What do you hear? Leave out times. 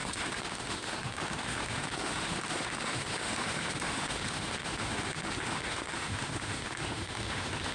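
Bicycle tyres rolling fast downhill over a gravel forest track: a steady crunching hiss with many small clicks of grit and stones.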